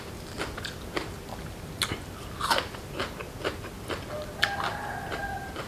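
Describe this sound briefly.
Close-up crunching and chewing of a mouthful of raw bitter melon and raw beef, with many crisp crunches.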